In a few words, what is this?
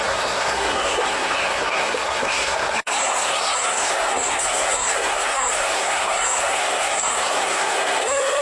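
creek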